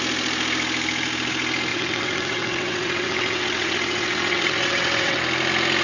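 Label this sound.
skid steer engine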